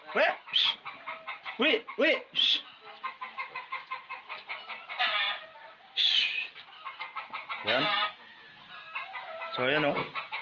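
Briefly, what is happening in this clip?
Piglets squealing and grunting in a pen: many short pitched calls, a few of them high and shrill, over a fast run of grunts.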